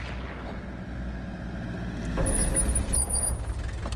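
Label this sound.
car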